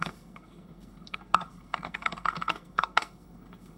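Keys being typed on an Apple II computer keyboard: a few keystrokes in the first half-second, then a longer run of clacking keys through the middle.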